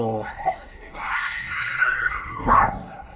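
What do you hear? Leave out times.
A dog whining and yelping: several long calls that slide up and down in pitch, among short sharp ones. Voices are heard in the background.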